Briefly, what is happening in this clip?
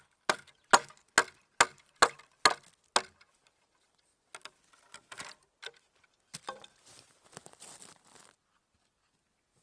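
Wood being chopped.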